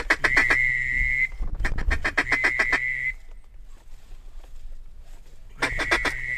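Hunter's duck whistle blown in three bursts of about a second and a half each, a steady high tone with a rapid flutter, calling to ducks over the decoys.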